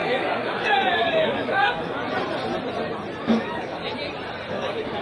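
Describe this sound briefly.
Crowd chatter: many people talking over one another at once, with some raised voices calling out.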